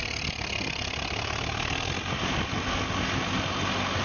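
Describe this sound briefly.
Massey Ferguson Smart 245 4WD tractor's diesel engine running steadily under load, pulling a rotavator through flooded paddy mud.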